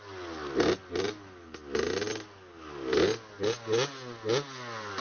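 Small dirt bike engine revved in a string of throttle blips as the bike moves off, the pitch rising sharply with each twist of the throttle and falling back between, about seven times.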